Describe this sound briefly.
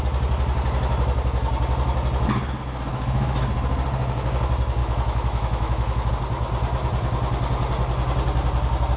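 Royal Enfield single-cylinder motorcycle idling through its stock exhaust with a steady low thump, the "lovely sound" of the standard pipe.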